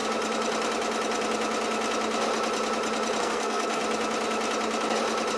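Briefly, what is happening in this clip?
Singer domestic sewing machine running at a steady, even speed, its needle stitching rapidly in free-motion work with a darning foot and the feed dogs lowered. A continuous, even mechanical hum with a steady pitch.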